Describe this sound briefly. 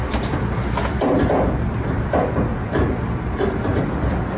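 Clinks, scrapes and a few short knocks of a dryer heating element's metal plate and coils being handled and fitted into the dryer's sheet-metal heater housing.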